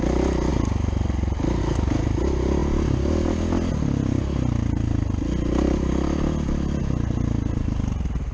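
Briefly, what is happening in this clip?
Dirt bike engine under way on a rough trail, its revs rising and falling with the throttle.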